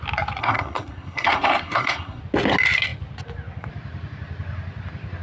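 Clicks, scrapes and metallic clatter from a Bosch angle grinder's lock nut and abrasive cutting disc being taken off the spindle by hand, in a few short bursts over the first three seconds.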